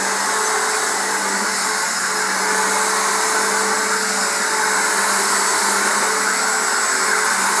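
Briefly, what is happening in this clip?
Bissell PowerForce bagged upright vacuum cleaner running steadily as it is pushed over carpet.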